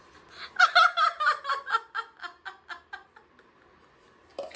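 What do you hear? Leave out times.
A person laughing.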